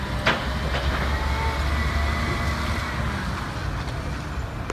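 Recycling garbage truck's diesel engine running as the truck drives away, a low rumble that fades in the second half, with a sharp clank about half a second in and a lighter knock a moment later.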